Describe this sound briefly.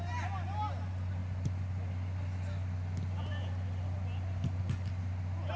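A steady low mechanical hum.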